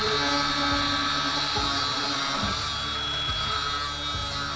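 Cut-off wheel grinder cutting through a steel shock mount bracket: a steady high whine over the rasp of the disc biting into metal, the pitch rising briefly as it comes up to speed at the start.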